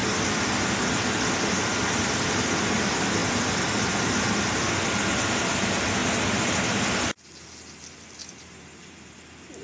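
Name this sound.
machinery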